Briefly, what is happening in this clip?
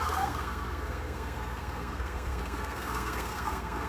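1:24-scale Eldon Studebaker Commander slot car running laps, its small electric motor whining and the car rattling along the slot.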